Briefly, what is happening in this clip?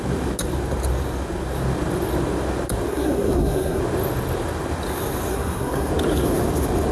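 Hands working soil and handling small plastic plant pots while transplanting seedlings.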